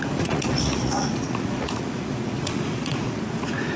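Small metal parts of a Taifun GT rebuildable tank atomizer clicking and scraping as its top cap is fitted back on by hand: scattered light clicks, busiest about half a second in.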